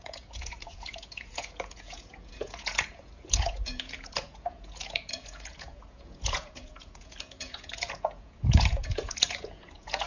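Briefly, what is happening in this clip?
Hands squishing and pressing a large bowl of clear, glossy slime: a steady run of irregular wet clicks and crackles.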